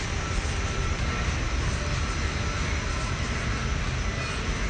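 Steady low outdoor rumble with a faint hiss above it, unchanging throughout, with no distinct events.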